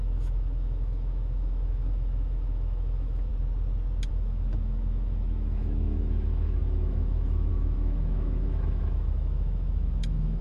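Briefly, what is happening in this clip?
2022 Audi SQ5 Sportback's turbocharged V6 idling with a steady low exhaust rumble.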